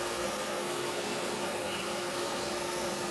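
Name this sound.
machine hum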